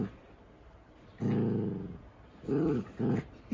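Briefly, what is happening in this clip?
Poodle growling in play while tugging at a sock.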